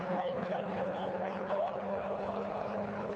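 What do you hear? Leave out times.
Mazda Roadster race cars' engines running on the circuit, a continuous mix of several cars with pitch repeatedly rising and falling as they rev and pass.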